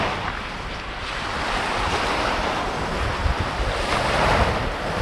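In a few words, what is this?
sea waves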